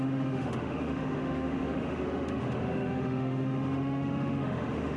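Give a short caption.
Cummins ISM diesel engine of an MCI D4500CL coach, heard from inside the cabin as the coach pulls up to freeway speed, over steady road and tyre noise. The engine note changes in steps a few times as the Allison automatic transmission shifts.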